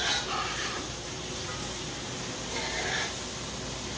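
Chicken feet, dal and spices sizzling in a hot karahi as they are stirred with a spoon, the stirring showing as a couple of brief scrapes.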